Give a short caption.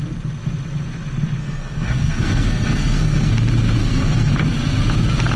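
Unimog 404 fire truck's petrol six-cylinder engine running under way, heard from inside the cab.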